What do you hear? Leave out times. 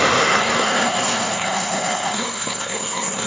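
Heavy diesel trucks running past on a hill road, engine and tyre noise rising as they come close.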